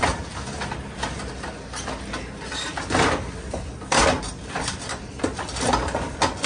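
Wooden spatula stirring chopped greens in a metal pot, with irregular scrapes and knocks against the pan. One knock about four seconds in is louder than the rest.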